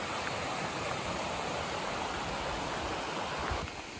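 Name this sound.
stream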